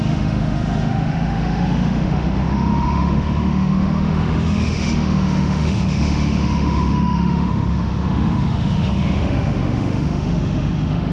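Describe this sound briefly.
Rental go-kart engine running hard, heard from on board the kart, with a steady low drone and a whine that rises and falls in pitch as the kart speeds up and slows through the corners. Other karts run close by.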